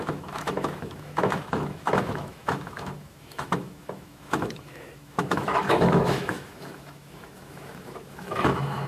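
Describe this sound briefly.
A brush working in a paint tray of fiberglass laminating resin: irregular scrapes, dabs and light knocks against the tray.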